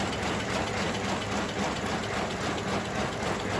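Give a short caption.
Ounuo A220 high-speed paper bag making machine running at 240 bags a minute, forming kraft paper bags without handles. It makes a steady, rapid, even clatter that repeats with each bag cycle.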